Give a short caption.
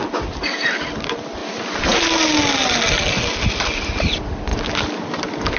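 A fishing cast: after a sharp click, a fishing reel's spool whirs as line pays out.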